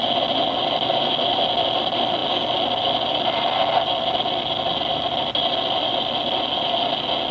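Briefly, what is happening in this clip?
Freight cars of a mixed freight train rolling past, their wheels running on the rails in a steady noise.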